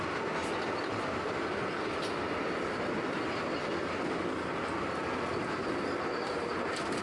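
Inside an R142A subway car running through a tunnel: a steady rumble of wheels on rail, with a few sharp clicks from the track, the clearest about two seconds in and several close together near the end.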